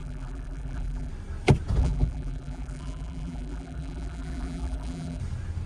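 A steady low rumble inside the car, with one sharp knock a little under two seconds in, followed by a few softer knocks. A faint short beep-like tone sounds about three seconds in.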